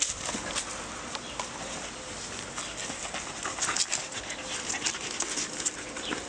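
A Belgian Malinois jumping again and again for a ball held up on a cord, its leaping and scuffling heard as many short clicks and rustles.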